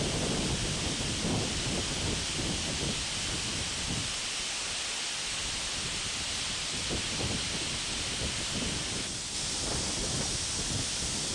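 A tall waterfall in heavy flow cascading over stepped rock: a loud, steady rush of falling water, with gusty wind buffeting the microphone.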